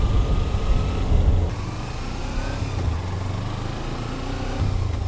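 Motorcycle engine running as the bike rides along, with steady low rumble, its pitch rising as it accelerates about two seconds in.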